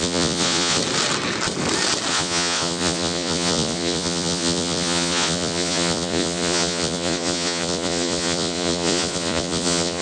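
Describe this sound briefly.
Fireworks display in a dense, unbroken barrage: rapid overlapping bangs and crackling from aerial bursts and low ground-level fireworks, with no pause.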